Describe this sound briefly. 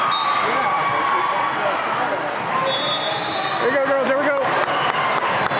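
Indoor volleyball rally sounds echoing in a large hall: the ball being struck and bounced on the court, short sneaker squeaks on the floor, and a steady babble of voices from players and spectators.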